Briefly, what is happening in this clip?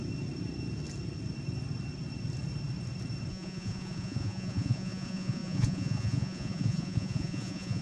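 Steady low rumbling noise with a thin, constant high-pitched whine held over it, and a few faint clicks.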